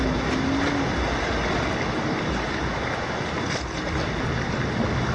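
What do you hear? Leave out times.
Sea surging and churning inside a sea cave: a steady loud rush of water with a deep roar from the waves booming at the back of the cave. Kayak paddle strokes splash through it.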